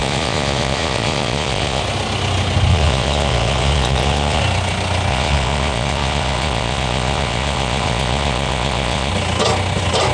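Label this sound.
tractor engine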